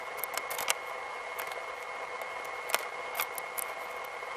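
LEGO bricks being handled and pressed together on a baseplate: scattered sharp plastic clicks, the loudest just after the start, over a faint steady high tone.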